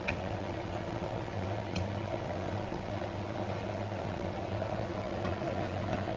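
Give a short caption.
Steady humming of a kitchen fan while vegetables and shrimp are stir-fried.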